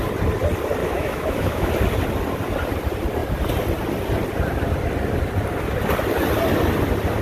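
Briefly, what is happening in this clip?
Choppy harbour water washing and splashing against shoreline rocks, with wind buffeting the microphone.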